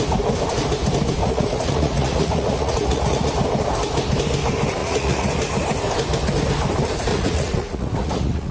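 Loud rumble and clatter of a passing passenger train's coaches rushing by alongside a moving train, with wheels clicking over rail joints, heard through an open coach door. The passing rush cuts off about eight seconds in, leaving the quieter running of the train itself.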